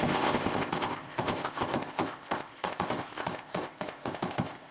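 Close gunfire: a dense run of rapid shots, then single sharp cracks coming about four a second, stopping near the end.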